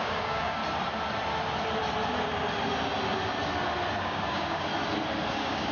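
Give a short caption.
Arena crowd cheering and roaring steadily after a home goal.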